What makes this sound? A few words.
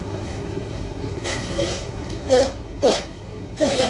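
person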